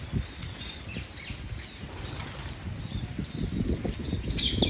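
Low, irregular fluttering with short high chirps from small birds, likely spice finches; the fluttering grows denser in the second half, and a louder, harsher high note comes just before the end.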